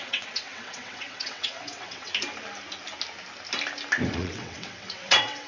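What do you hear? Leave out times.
Battered raw-banana slices deep-frying in hot oil in a steel kadai: a steady sizzle with scattered crackles. A wire skimmer clinks against the pan now and then.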